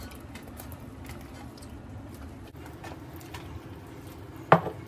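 Wooden spoon stirring chicken and vegetables into a thick cream sauce in a metal saucepan, with faint scraping clicks and one sharp knock near the end.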